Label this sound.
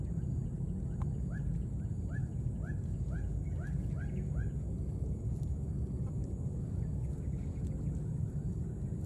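animal call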